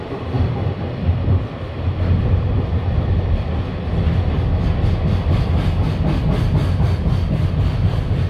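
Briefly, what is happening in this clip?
Freight train of Koki container flatcars passing at speed: a steady low rumble of steel wheels on rail.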